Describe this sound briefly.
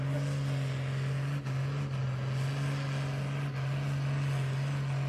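Vintage Fordson diesel tractor engine held at full throttle under heavy load while dragging a weight-transfer pulling sled, a loud, steady drone.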